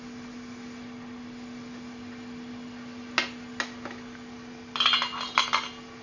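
Metal clinks and knocks from a stainless-steel spatula and wok being handled on a gas stovetop: a few single clicks, a cluster of clinks about four and a half seconds in, and one sharp clink near the end, over a steady hum.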